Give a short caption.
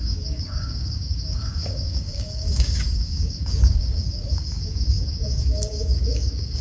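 Insects trill steadily at a high pitch. Short rustles and crackles cut across it now and then.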